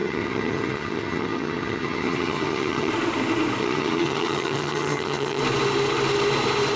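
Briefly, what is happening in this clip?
Kenwood Cooking Chef stand mixer's motor running with a beater spinning in an empty stainless steel bowl.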